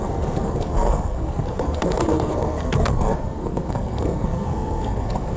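Fireworks going off in a string of sharp bangs: one about a second in, a quick cluster around two seconds, two more near three seconds, and a loud one near the end, over a continuous low rumble.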